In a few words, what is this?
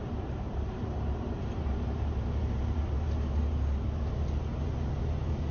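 bus engine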